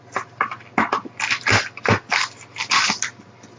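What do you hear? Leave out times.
Trading-card packaging being handled: foil card packs and cardboard box parts crinkling and rustling in irregular sharp crackles.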